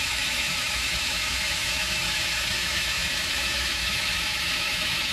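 Battery-powered Power Trains toy train running on its plastic track, its small motor and gears giving a steady, unbroken mechanical whir as it pulls a line of Thomas MINIS.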